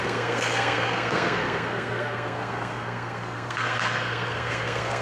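Inline hockey play in an indoor rink: a steady din with a low hum, and a few sharp knocks of sticks and puck, two of them close together near the end.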